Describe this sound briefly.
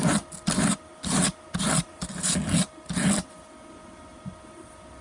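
A small carved pine lure piece is rubbed on a sheet of coarse 80-grit sandpaper laid flat.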